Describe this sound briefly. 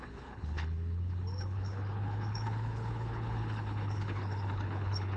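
Komatsu crawler bulldozer's diesel engine running hard as it pushes gravel.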